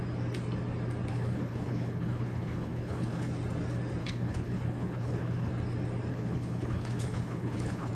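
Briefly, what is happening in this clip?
A steady low hum under faint, scattered soft taps and scrapes: a rubber spatula spreading thick, creamy filling into a crumb crust.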